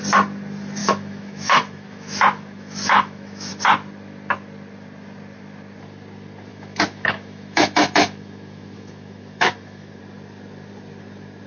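Kitchen knife chopping vegetables on a wooden cutting board: a run of sharp knocks roughly every half second to second, a pause, then a quicker cluster of cuts about seven and a half seconds in and one last cut near ten seconds.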